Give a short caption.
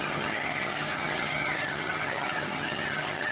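Light clicks and taps of thin plywood model-kit pieces being handled and pressed together, a handful of separate clicks over a steady background hiss.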